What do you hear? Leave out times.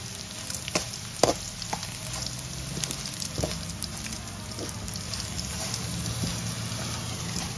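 Onion, urad dal, mustard seeds and curry leaves frying in coconut oil in a metal kadai for a tempering, as the dal turns golden. A metal spoon stirs the pan and scrapes or taps it a few times, over a steady low hum.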